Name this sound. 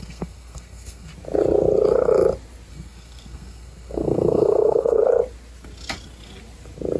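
cat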